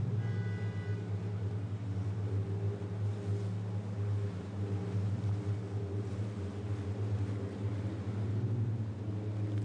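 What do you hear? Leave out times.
Jet skis running at low speed close by: a steady engine drone over churning, splashing water.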